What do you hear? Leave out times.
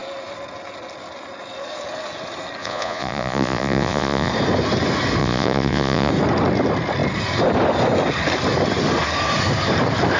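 Sur-Ron Light Bee X electric dirt bike ridden over a dirt motocross track: a loud rushing riding noise over a faint electric-motor whine.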